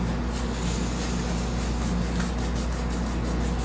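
A cloth rag scrubbing back and forth over a wooden tabletop, rubbing black chalk paint into the grain as a stain, over a steady low hum.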